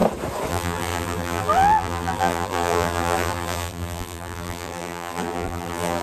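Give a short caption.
Wind rushing over a phone's microphone while sliding down an icy snow slope on a sled.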